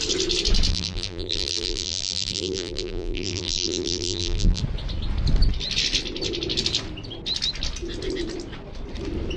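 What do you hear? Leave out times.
Finches, mostly European goldfinches, twittering in repeated high bursts at a seed tub, over a pigeon cooing low and repeatedly. A few dull thumps break in.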